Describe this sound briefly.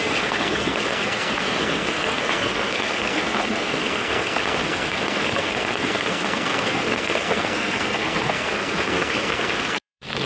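Heavy rain falling steadily.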